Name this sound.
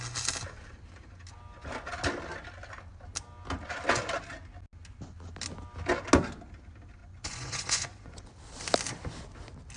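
stick welder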